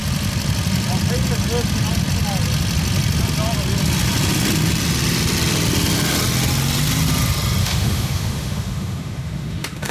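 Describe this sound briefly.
Several motorcycle engines, mostly big cruiser motorcycles and a sidecar outfit, running at low speed as they pull away and ride past one after another: a dense, steady low engine rumble.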